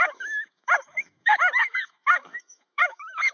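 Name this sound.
dog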